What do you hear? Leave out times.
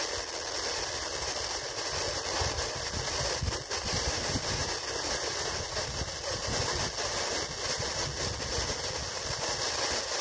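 Steady FM radio static hiss from a TEF6686 receiver tuned where reception is weak or absent.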